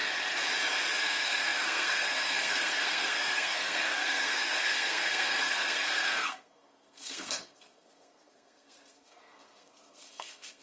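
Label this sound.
gas torch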